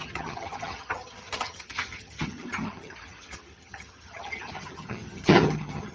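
Hand digging at the bottom of a well shaft: scattered knocks, scrapes and splashes of tools, stone and water in metal pans, sounding enclosed, with one louder noise about five seconds in.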